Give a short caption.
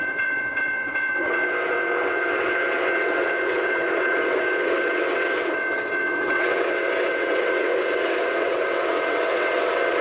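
Nickel Plate Road 765, a Lima-built 2-8-4 Berkshire steam locomotive, sounding its multi-note chime whistle in three long blasts over the noise of the running train.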